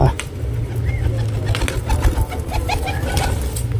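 Domestic pigeons cooing faintly while pecking at food on a concrete rooftop, with scattered light taps from their beaks.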